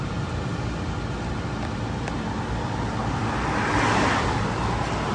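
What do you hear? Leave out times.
Street traffic: steady road rumble.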